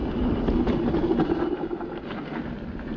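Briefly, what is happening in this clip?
Cube Stereo 150 TM full-suspension mountain bike riding down a dirt trail: tyres rolling over the ground, with the chain and frame clattering in sharp knocks over bumps, under a deep rushing rumble.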